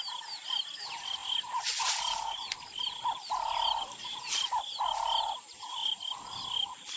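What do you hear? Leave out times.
Savanna dusk wildlife ambience: a rapid series of short, high chirps repeated over and over, with lower calls coming and going beneath them.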